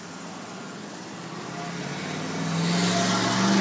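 A car driving past on the street: engine hum and tyre noise growing steadily louder as it approaches, loudest near the end.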